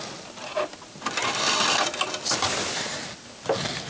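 Sony MDS-JE510 MiniDisc deck's loading mechanism taking in a disc: a small motor whirs for about two seconds, with several clicks from the mechanism.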